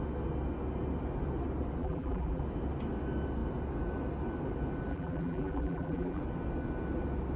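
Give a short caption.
Steady engine and airflow drone of an Airbus A321 in flight, heard inside the cabin: a strong low hum under an even rush, with faint steady whine tones on top.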